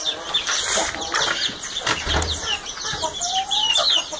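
Chicks peeping in a rapid, continuous stream of short, high, falling chirps, with a hen clucking among them.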